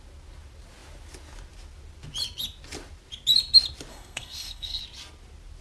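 Gun-cleaning rod and solvent-soaked patch being worked through an oil passage of a tractor crankshaft, squeaking against the metal in a few short high squeaks in the middle, while dirt is scrubbed out of the passage.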